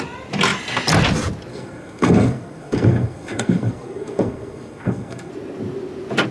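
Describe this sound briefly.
A wooden door being opened.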